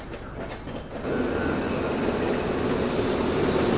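WAP-7 electric locomotive standing at the platform with its cooling blowers running: a loud, steady rushing noise that comes in abruptly about a second in as the moving train draws alongside it.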